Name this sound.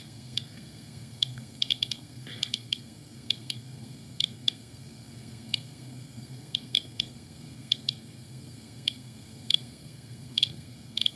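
Geiger counter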